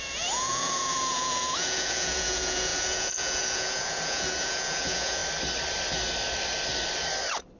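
Milwaukee cordless drill boring a hole into a wooden post. Its motor whine rises as it spins up, steps up in pitch about one and a half seconds in, holds steady, then cuts off suddenly near the end.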